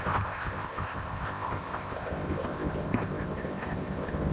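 Flats boat running across open water under outboard power: a steady mix of engine, rushing water and wind noise with no clear engine pitch.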